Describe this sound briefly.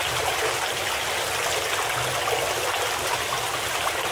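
Steady, unbroken running-water sound, like a flowing stream, used as the masking track of a subliminal audio program.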